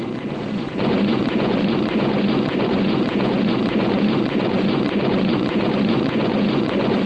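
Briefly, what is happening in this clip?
Steady rushing, rumbling noise of a soundtrack drone with no clear pitch.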